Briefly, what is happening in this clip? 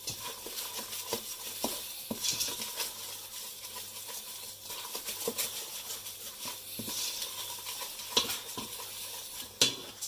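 Wooden spoon stirring a thick butter-and-flour roux in a stainless steel saucepan.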